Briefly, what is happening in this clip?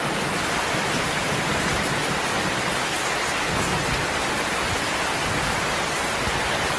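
Heavy rain pouring steadily.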